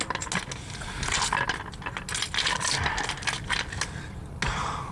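Knife blades scraping and clinking through loose pebbles: an irregular run of small clicks and clatters of metal on stone.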